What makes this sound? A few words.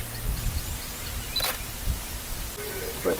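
click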